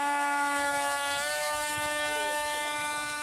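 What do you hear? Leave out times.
Electric RC plane's 920kv brushless motor and 8x4.5 propeller spooling up to full throttle.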